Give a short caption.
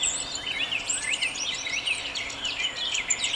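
Marsh bird chorus: many birds chirping and calling over each other.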